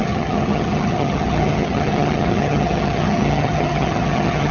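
Fire apparatus diesel engines running steadily, a low rumble with a constant high whine held over it.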